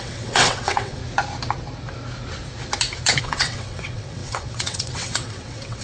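Scattered sharp plastic clicks and snaps as a panel popper pries Christmas-tree push clips off the valve cover of a 3.6L Pentastar V6 and the wiring harness is worked loose, over a steady low hum.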